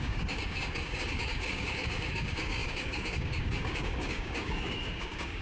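Train of railway hopper wagons rolling slowly past, with a steady rumble and a dense rattle of metallic clicks from wheels and couplings that thins out in the second half.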